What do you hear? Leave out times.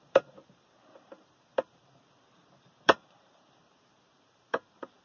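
Handling of a steel screw-pin shackle while cord is wrapped around its pin and bow: light, irregular clicks and taps, about ten of them, with quiet between.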